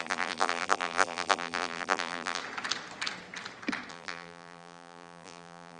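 Audience applauding: a scatter of separate hand claps that thins out and dies away after about four seconds.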